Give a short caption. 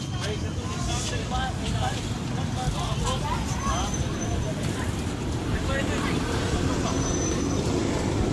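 Busy street ambience: several people talking in the background over a steady low rumble of road traffic.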